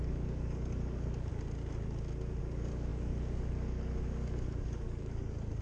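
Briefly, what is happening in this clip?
Motorcycle engine running at a low, steady hum.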